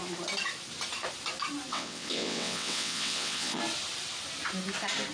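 Food sizzling and frying in a large metal wok over a wood fire, with a ladle scraping and clinking against the pan in a series of sharp clicks.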